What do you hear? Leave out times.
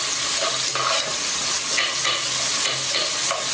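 Onion and ginger frying in hot oil in a pan: a steady sizzle, with the scraping of a ladle stirring them.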